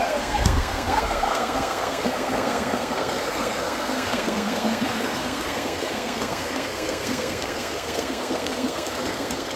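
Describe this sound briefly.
Waterfall water rushing and splashing steadily.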